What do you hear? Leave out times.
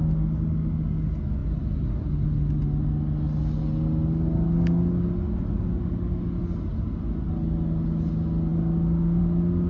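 The exhaust of a straight-piped BMW M4 F82's twin-turbo inline-six, heard from inside the cabin while driving: a steady, loud drone at cruising revs.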